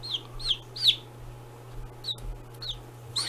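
Rhode Island Red/ISA Brown chick, about two and a half days old, peeping while held in the hand: about six short, high peeps in irregular clusters.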